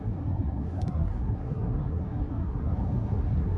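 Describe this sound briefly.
Inside the cab of a 2022 Ford F-150 with the 5.0-litre naturally aspirated V8, accelerating gently in eco mode onto an interstate. The engine drones low at around two thousand rpm, under tyre and wind noise that grows steadily louder as speed rises.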